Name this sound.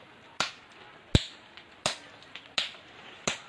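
machete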